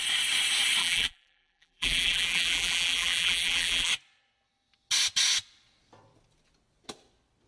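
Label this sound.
aerosol spray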